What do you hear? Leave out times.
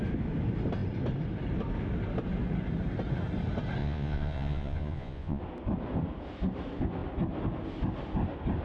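Freight wagons rolling past, wheels clicking and rumbling over the rail joints.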